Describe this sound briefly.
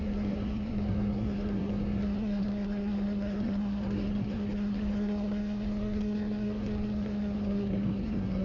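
Engine of a 2008 Honda CBR1000RR inline-four sportbike running at a steady cruise with wind rush over the microphone.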